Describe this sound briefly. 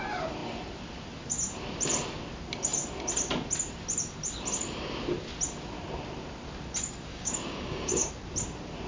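A cat playing with small toys on carpet: quick, irregular rustling and flicking bursts as the toys are batted about.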